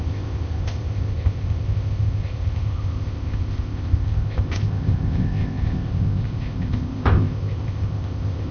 Seacoast Ave., Imperial Beach, CA, USA - Walking Through Katy's Cafe
Sunday morning walk north on Seacoast Drive, Imperial Beach, California. Ocean noises and people at outdoor tables, trucks and traffic noise, someone singing. Entering Katie's Cafe with people ordering breakfast, walking out onto patio, ocean noises, "Here's my husband."